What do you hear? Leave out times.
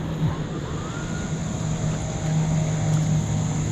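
Steady low drone of a distant engine, its pitch wavering slightly, with a few faint clicks and short chirps over it.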